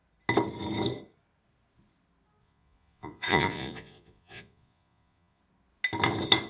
Pots 5-shoved dry
Set of 5 crockery planter pots shoved along cement. Dry recording. Foley uses.
dry, garden, crockery, foley, pots, crash